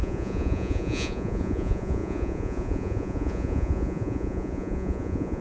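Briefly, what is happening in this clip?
Steady low rumble of a vehicle travelling along a road.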